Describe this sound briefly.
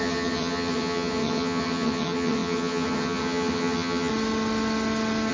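Hydraulic power unit of a scrap metal baler running, its pump giving a steady whine with several fixed pitches while the lid cylinder closes the press box.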